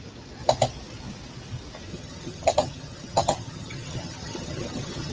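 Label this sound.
computer mouse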